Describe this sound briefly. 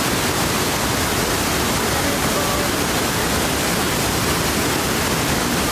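Rhine Falls waterfall: a loud, steady rush of water from the river plunging over the rocks.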